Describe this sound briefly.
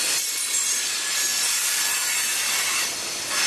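Freight cars of a Norfolk Southern manifest train rolling past at close range: a steady rush of steel wheels on rail with faint high wheel squeal.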